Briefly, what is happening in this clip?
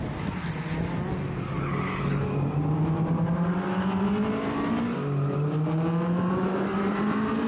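Honda Civic hatchback's engine revving hard, its pitch climbing and dropping again and again as the car is driven fast around a tight coned course.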